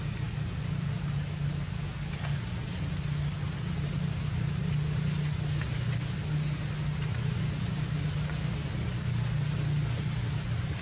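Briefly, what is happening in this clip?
Steady low hum with faint scattered clicks over it.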